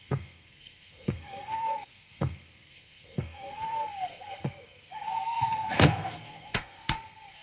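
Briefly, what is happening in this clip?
Night ambience on a film soundtrack: a steady high chirring drone, a thin wavering hoot-like tone that rises and falls several times, and scattered sharp knocks at irregular intervals.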